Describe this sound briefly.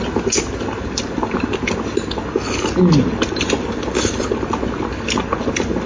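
People eating noodles at a table: chopsticks and a metal ladle clicking against ceramic bowls and the pot, with light slurping and chewing, over the faint steady simmer of an electric hot pot.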